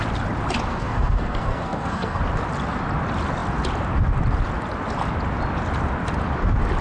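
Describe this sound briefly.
Kayak paddling on a river.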